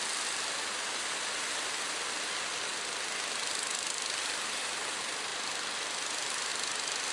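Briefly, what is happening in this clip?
Engines of several wooden fishing boats motoring through rough water, mixed with a steady rushing wash of waves and wind.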